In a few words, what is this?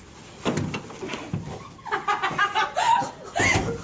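boy's voice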